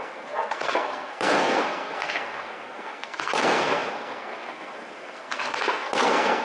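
Aerial firework shells bursting overhead: about half a dozen sharp bangs, each fading away over a second or two, the three loudest about two seconds apart.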